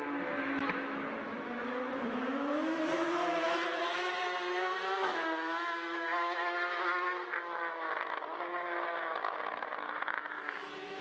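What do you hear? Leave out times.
Race motorcycles accelerating hard past one after another, engines climbing in pitch through the gears and dropping back briefly at each shift.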